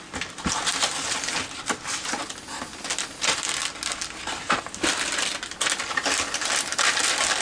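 Clear plastic bags of model kit parts crinkling and rustling as they are handled, an irregular crackle with a few sharper crackles along the way.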